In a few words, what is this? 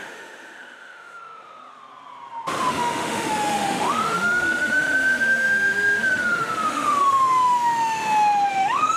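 siren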